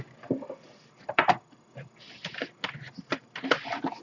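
Folded cardboard game board being handled and pressed flat on the floor: a string of short taps and brief rustles, with pauses between them.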